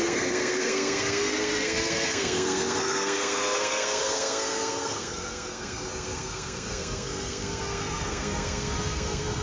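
Supercharged V8 at full throttle, heard from inside the car's cabin, its note climbing steadily with a brief dip in pitch at a gear change about two and a half seconds in. The engine note cuts off about five seconds in as the driver lifts off, leaving steady tyre and road noise.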